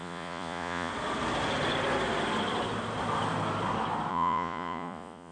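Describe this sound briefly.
A vehicle passing by.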